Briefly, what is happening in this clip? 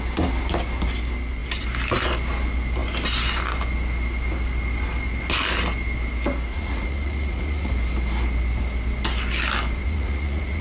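Metal fork stirring and scraping scone dough in a mixing bowl, with irregular clinks and knocks of the fork against the bowl's side, over a steady low hum.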